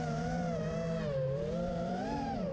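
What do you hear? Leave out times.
Brushless motors of a Diatone GT2 FPV racing quadcopter whining as it flies, the pitch swooping up and down with the throttle.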